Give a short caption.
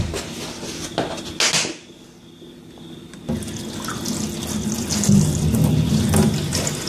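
Vinegar pouring in a steady stream into a plastic tub over a saw blade, filling a rust-removal bath.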